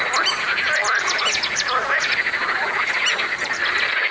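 Chorus of frogs croaking in a marsh, many short calls overlapping continuously.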